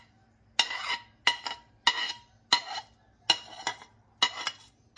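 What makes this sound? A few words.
ladle and pan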